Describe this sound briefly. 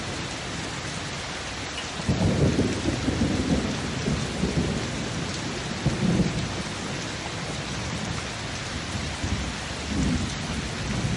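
Steady rain with thunder rumbling again and again.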